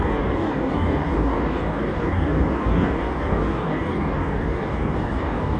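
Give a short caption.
Metro train running, heard from inside the carriage.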